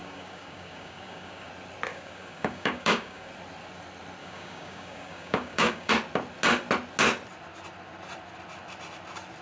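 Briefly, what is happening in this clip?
Hand chisel work on wood.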